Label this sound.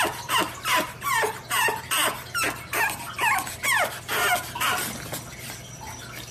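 puppy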